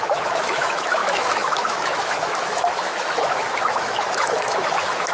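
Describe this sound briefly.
Steady trickling and babbling of running water, like a small stream, with many small splashes and drips through it.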